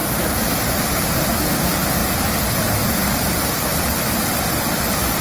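Fountain's tall vertical water jets falling back into the pool, a steady rushing splash.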